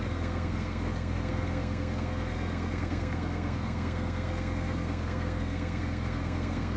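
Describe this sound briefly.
Telehandler's engine running steadily at idle, with a thin steady whine above its low hum.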